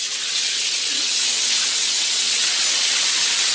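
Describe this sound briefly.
Water running from a bathtub tap into the tub, a steady, even rush as the bath is filled.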